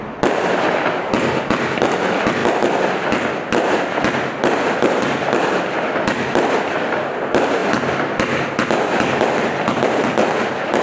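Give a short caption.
Black Cat Nightscape single-ignition firework cake firing a continuous barrage.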